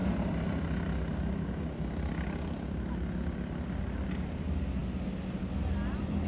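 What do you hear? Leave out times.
A pack of small race cars lapping a dirt oval, their engines running steadily.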